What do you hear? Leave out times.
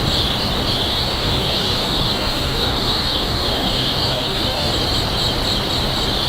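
Insects chirping in a steady, fast, pulsing trill.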